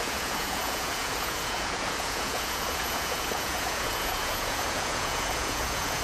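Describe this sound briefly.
A steady, even hiss with no speech.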